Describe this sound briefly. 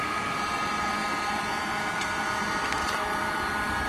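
Handheld electric heat gun running steadily: an even blowing whir with a steady whine. It is heating a plexiglass (acrylic) sheet to soften it for bending.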